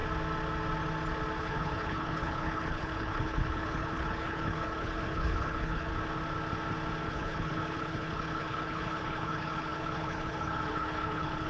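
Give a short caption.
A tow truck's engine idling steadily, with a steady whine held over the low running sound.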